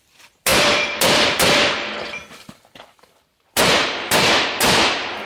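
Benelli M2 semi-automatic shotgun firing seven shots: three quick shots about half a second apart, a pause of about two seconds, then four more in quick succession, each trailing off briefly.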